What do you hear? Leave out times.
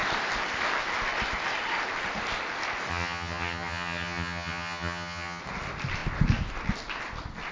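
Audience applauding.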